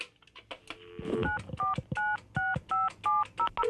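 Touch-tone telephone keypad dialing: a few sharp clicks, a short low tone, then about eight two-tone keypad beeps at roughly three a second.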